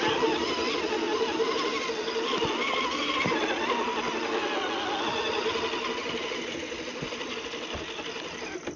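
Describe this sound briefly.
Scale RC crawler truck's electric motor and gear drivetrain whining, its pitch rising and falling with the throttle.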